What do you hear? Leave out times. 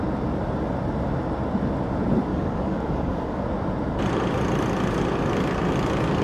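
Blizzard wind blowing hard on the microphone, mixed with the sound of vehicles on a snow-covered road.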